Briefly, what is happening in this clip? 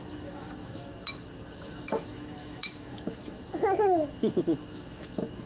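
Metal spoon clicking against a ceramic bowl several times as shrimp paste is scooped and stirred.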